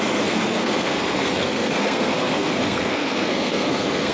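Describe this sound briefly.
River water rushing steadily past: a constant, even rush with no break.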